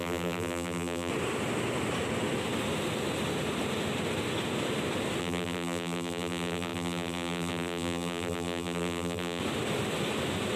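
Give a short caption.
A 78-inch super jumbo textile dyeing jigger running, cloth winding between its rollers through the dye bath: a loud, steady mechanical din with a faint steady high whine.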